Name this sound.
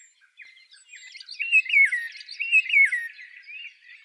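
birds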